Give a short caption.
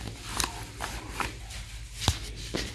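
Hand turning a page of a hardcover picture book: a few soft paper swishes and light clicks.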